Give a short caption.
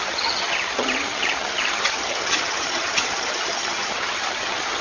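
Shallow rocky stream running steadily over stones, with a few splashes and knocks scattered through it from bare feet wading in the water.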